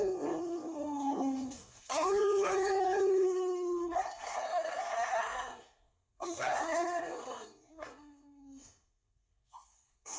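Siberian husky howling: a string of long howls, each holding a note and then sliding down in pitch, with short breaks between them. After a quiet pause of a second or two, another howl starts near the end.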